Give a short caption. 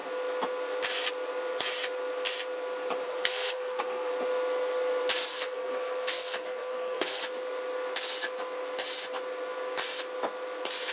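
Wire-feed (MIG) welder arc crackling and spitting steadily as a steel body reinforcement is welded in, over a steady hum.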